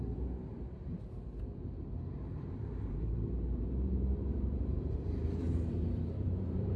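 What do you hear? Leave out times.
Nissan Micra K13's 1.2-litre three-cylinder petrol engine accelerating hard onto a motorway, heard from inside the cabin.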